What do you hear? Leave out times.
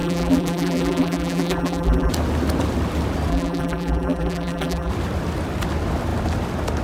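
Water splashing from swimmers doing freestyle, arm strokes and kicks churning the pool surface, over a steady low rumble.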